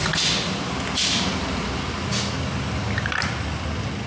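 Plastic tube of face wash being squeezed into an engine's oil filler, making four short squishing, squirting sounds about a second apart, over a steady low background hum.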